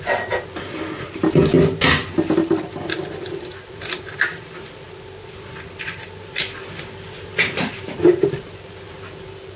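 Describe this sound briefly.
Immersion hand blender running in a plastic jug, blending cream, eggs, cheese and cornflour into a smooth cheesecake batter.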